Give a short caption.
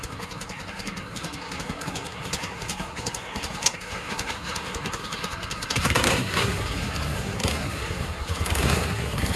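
Vintage Harley-Davidson V-twin motorcycle engines idling with a low, uneven rumble.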